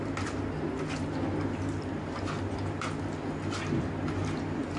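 Soft wet squishing of raw chicken pieces being mixed by hand with sauces and spices in a steel plate, with a few sharp clicks against the plate, over a low steady hum.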